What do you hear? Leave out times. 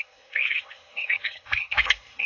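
Common quails calling: dense runs of short, quickly repeated chirping notes from several birds overlapping, with sharp clicks and a few lower, harsher calls now and then.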